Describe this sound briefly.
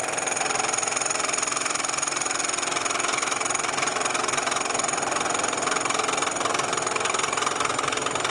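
Milling machine running, its cutter taking a light skim cut across the crown of a hypereutectic aluminium piston. A steady machining noise with a high whine.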